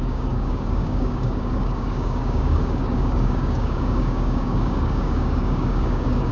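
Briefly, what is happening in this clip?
Steady road and engine rumble heard inside a car's cabin in highway traffic, with a faint steady hum.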